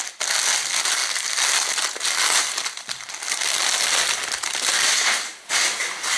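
Crinkly packaging being rustled and crumpled by hand in a run of irregular crackles, as a newly delivered garment is unwrapped.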